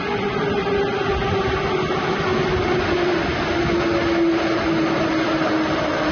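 Moscow metro train approaching the platform through the tunnel: a rumble that grows louder, with a motor whine slowly falling in pitch as the train slows.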